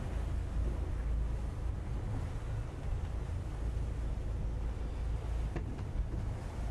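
Motor cruiser running at speed: a steady low engine drone under wind buffeting the microphone and water rushing past the hull. A single short knock a little before six seconds in.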